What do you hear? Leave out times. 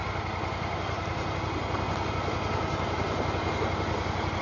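Honda Pioneer 1000 side-by-side on rubber tracks, its engine running.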